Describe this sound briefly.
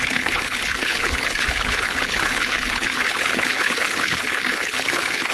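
Water pouring in a steady stream from a wooden spout and splashing into a wooden trough of water.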